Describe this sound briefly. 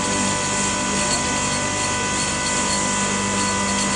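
A steady mechanical hum with a constant whine, unchanging in level.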